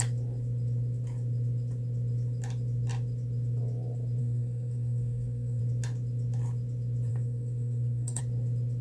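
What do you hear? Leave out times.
Steady low electrical hum, with scattered light clicks of a computer keyboard and mouse.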